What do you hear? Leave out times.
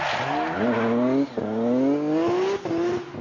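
Supercharged S54 straight-six of a BMW M3 E46 revving hard in repeated rising sweeps while drifting.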